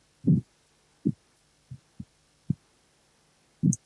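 About seven soft, muffled low thumps at uneven intervals, the one about half a second in and the one near the end the loudest.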